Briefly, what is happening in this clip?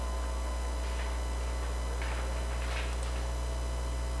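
Steady electrical hum with a faint background hiss, with a few faint, brief soft sounds now and then.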